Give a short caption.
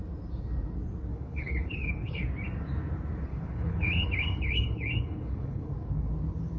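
Small songbird chirping.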